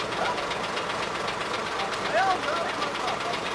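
Heavy truck's diesel engine idling with an even, rapid beat; faint voices can be heard over it.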